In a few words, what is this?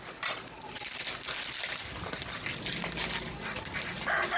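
rooster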